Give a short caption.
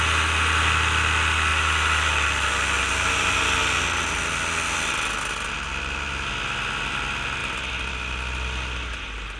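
Paramotor engine under throttle.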